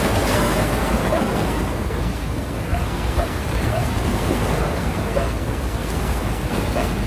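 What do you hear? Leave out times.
Small sea waves washing against the rocks, with wind on the microphone.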